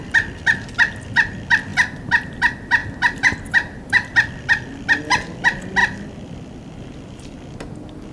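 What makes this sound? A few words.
woodpecker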